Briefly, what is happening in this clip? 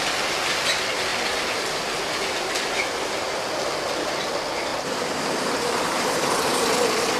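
Large-scale model freight train rolling past on its track.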